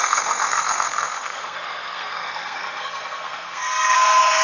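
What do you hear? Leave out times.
N gauge model trains running along the track, the small electric motors whining over the hiss of wheels on rail.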